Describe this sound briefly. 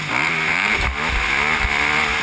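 Motocross bike engine heard from on board while riding a dirt track.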